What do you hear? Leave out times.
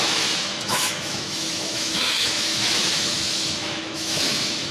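Tire inner-tube splicing machine at work: a steady electric hum with repeated short hisses of air as its clamps work.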